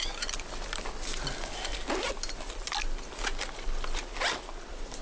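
Hunting gear being handled and packed: a run of short, irregular rustles and zipper-like scrapes, with a steady low hum underneath.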